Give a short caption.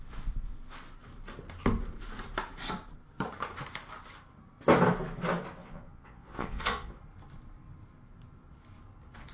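Hands handling and opening cardboard trading-card boxes: a dozen or so scattered knocks, taps and cardboard scrapes, with quiet gaps between.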